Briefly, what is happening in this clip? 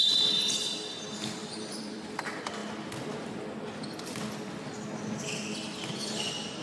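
A basketball bouncing on an indoor court during play, with repeated sharp knocks of the ball and footfalls and players' voices calling out, all echoing in a large sports hall.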